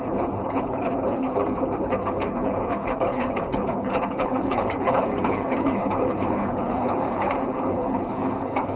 MSP Terminal 1 Concourse A-Lindbergh, Saint Paul, MN, USA - Baggage Claim
Using JrF contact mics taped to the side of the carousel. Recorded to Sound Devices 633.
St Paul, MN, USA, 5 October 2018, 22:45